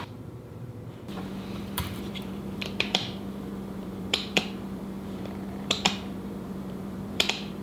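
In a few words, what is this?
bottle lid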